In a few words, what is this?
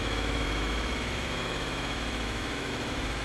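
recording noise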